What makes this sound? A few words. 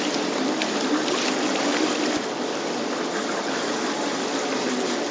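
pool water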